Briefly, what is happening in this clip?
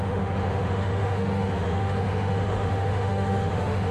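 EMD GP7 diesel-electric locomotive's two-stroke engine running steadily as it approaches, growing louder as it nears.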